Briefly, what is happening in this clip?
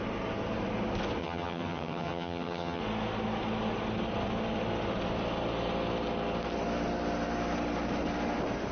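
Auto-rickshaw's small engine running steadily as it drives along a road, heard from inside the open cab.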